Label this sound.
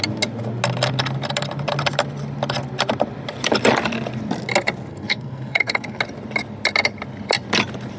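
hand tools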